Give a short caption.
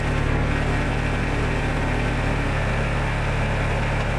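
Compact farm tractor's engine running steadily while its front loader raises the empty bucket.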